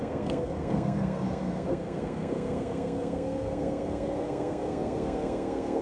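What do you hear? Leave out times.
Motorcycle engine running under way.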